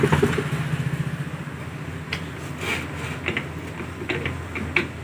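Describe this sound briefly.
Hand-cranked geared sharbat-blending machine running, its gearbox whirring and the blades churning liquid in the jar, with scattered clicks and knocks from the mechanism.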